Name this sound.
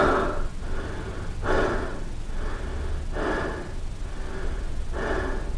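breathing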